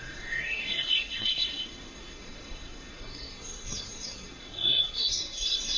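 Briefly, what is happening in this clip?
Field recording of songbirds singing.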